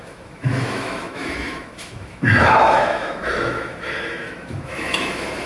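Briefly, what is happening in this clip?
Heavy breathing of people getting their breath back after hard physical exertion: a series of loud breaths in and out.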